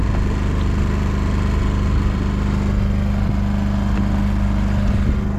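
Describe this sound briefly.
A fishing boat's engine running steadily at idle, an even mechanical drone with a constant low hum.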